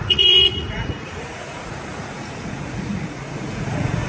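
A single short vehicle horn toot about a third of a second in, a steady flat-pitched beep lasting under half a second, followed by a low, steady hum of street traffic.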